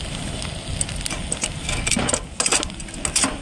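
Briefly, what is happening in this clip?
Wood fire crackling in a small fire stand, with irregular knocks, clacks and clinks as split firewood is shifted with long metal tongs.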